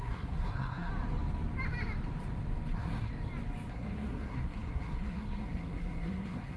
Sitting in the park, Traffic Sound, child's voice
Binaural recordings
Neihu District, Taipei City, Taiwan, 15 March 2014